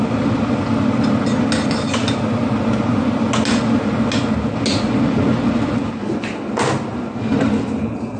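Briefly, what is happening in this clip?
Kitchen clatter: a series of clinks and knocks from a spoon, a glass jar and a stainless steel saucepan being handled and set down.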